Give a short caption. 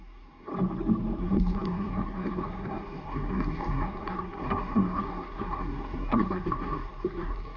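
A canoe's hull knocking and scraping over river stones in shallow water, with water moving around it. The knocks come scattered and irregular.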